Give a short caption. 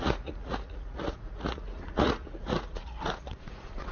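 Crunchy, powdery frozen ice (freezer-frost style) being bitten and chewed: a dense, continuous run of crackling crunches, bite after bite.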